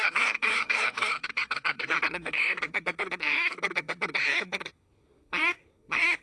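Mallard duck call blown in a fast, rattling feeding chatter that stops about four and a half seconds in, followed by two loud single quacks with short pauses between them.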